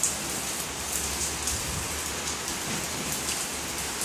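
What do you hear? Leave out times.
Rain falling steadily, a dense even hiss with many small scattered drop ticks.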